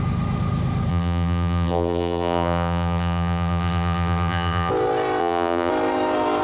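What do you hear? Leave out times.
Air horn of a Norfolk Southern diesel freight's lead locomotive, the Interstate heritage unit, blowing the grade-crossing signal: long, long, short, long.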